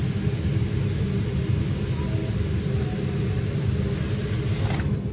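Steady low rumble of commercial kitchen equipment around a flat-top griddle, where chopped chicken under melting cheese is steaming. About four and a half seconds in there is a brief scrape as metal spatulas go under the chicken.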